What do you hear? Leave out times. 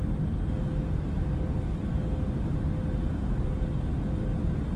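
Steady airliner cabin noise: the low, even drone of engines and airflow through the fuselage, with a faint steady tone running through it.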